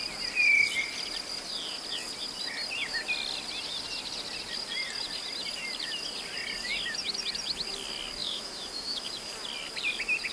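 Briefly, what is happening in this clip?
Several woodland birds chirping and calling in short scattered notes.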